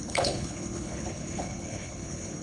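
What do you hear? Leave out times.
Raw chicken pieces going into warm water in a stainless-steel pot.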